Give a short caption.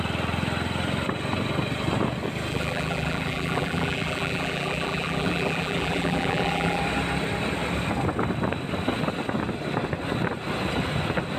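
Motorcycle engine running under way, pulling steadily along the road, with wind noise on the microphone.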